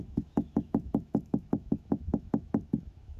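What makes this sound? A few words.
windshield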